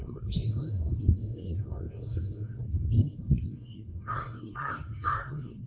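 A crow cawing three times in quick succession late on, over repeated short falling chirps of small birds and a steady high tone.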